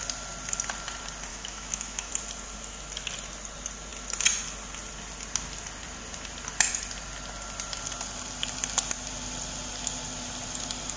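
An egg frying in a pan: a quiet, steady sizzle dotted with scattered crackles and pops.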